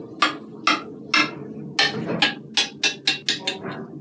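A small plastic toy tapped again and again on a ceramic bathroom basin, making about a dozen sharp clicks. The clicks come faster toward the end.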